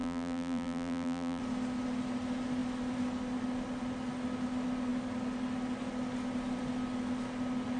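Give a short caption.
Steady, unchanging hum of a kitchen fan motor at one low pitch, over a faint even hiss of beef strips and onions frying in a pan.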